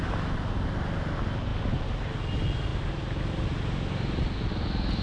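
Steady rush of wind on the microphone and road noise from riding on the back of a motorcycle through traffic on a rain-wet road, with a heavy low rumble.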